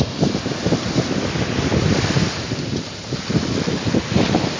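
Wind buffeting the microphone in an irregular low rumble over small waves breaking and washing up the beach.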